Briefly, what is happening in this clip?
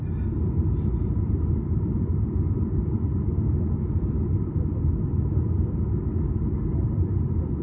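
Steady low rumble inside the cabin of a Boeing 737-800 moving on the ground, the sound of its engines and cabin air heard from a window seat.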